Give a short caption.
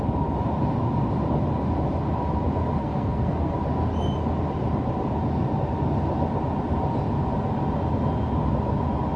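Siemens C651 MRT train running, heard from inside the carriage: a steady rumble with a constant whine.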